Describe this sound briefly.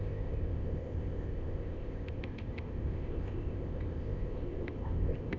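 CSX empty coal train rolling past: a steady low rumble and rattle of empty coal cars on the rails.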